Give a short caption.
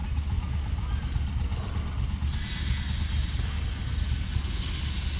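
Wind buffeting the microphone: a steady low rumble.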